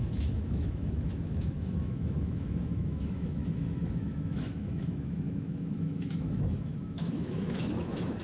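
Tatra T3 tram running along the track, heard from inside the passenger car: a steady low rumble of wheels and running gear, with scattered sharp clicks and knocks from the wheels and car body.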